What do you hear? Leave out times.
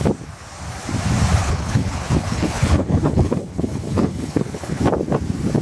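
Wind buffeting the microphone: an uneven low rumble that rises and falls in gusts.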